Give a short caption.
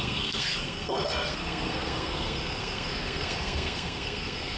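Tomato onion uttapam cooking on a flat iron griddle with a light sizzle, against a steady low rumble of street noise.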